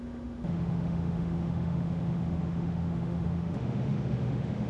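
Steady low machine hum with one clear pitch, stepping to a lower pitch and louder about half a second in, and changing again to a deeper, mixed hum near four seconds in.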